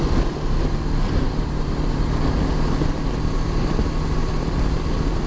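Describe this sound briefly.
Wind rush on the microphone over a Honda CB500X's parallel-twin engine cruising at steady speed. The sound is a loud, even low rumble with a faint constant hum and no changes in pace.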